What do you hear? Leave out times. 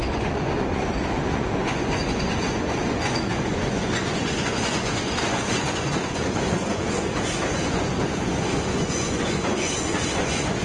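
R46 subway train running on an elevated steel structure, rounding a curve and pulling into the station, its wheels clattering over the rail joints with a steady loud rumble.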